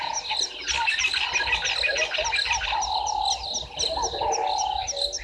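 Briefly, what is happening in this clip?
Frogs calling at a waterhole.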